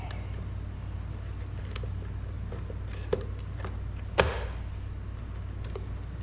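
A few sharp clicks and knocks of a plastic fuel pump module and its pump and hose being handled and pressed together, the loudest about four seconds in, over a steady low hum.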